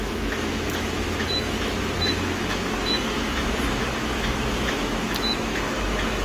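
Copier touchscreen control panel giving short high beeps as its on-screen keys are pressed, four times, over a low steady hum.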